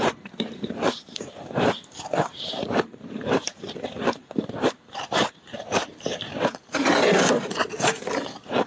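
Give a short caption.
Freezer frost crunching as it is bitten and chewed, a quick irregular run of sharp crunches, with a metal spoon scraping and scooping frost in a plastic tub.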